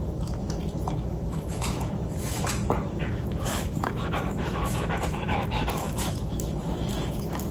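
A Siberian husky and a yellow Labrador puppy licking each other's muzzles: faint, irregular wet licking and smacking sounds, with a dog panting, over a low steady hum.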